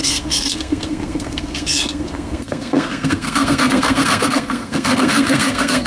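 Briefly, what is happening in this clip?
Carrots being grated on a metal box grater.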